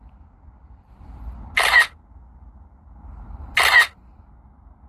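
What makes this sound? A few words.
camera shutter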